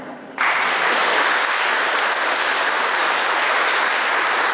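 Audience applauding, breaking out suddenly about half a second in and then going on steadily.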